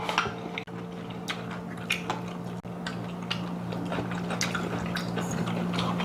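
Close-up eating sounds: soybean-paste soup slurped from a bowl, chewing, and repeated light clicks of chopsticks against bowls, over a steady low background hum.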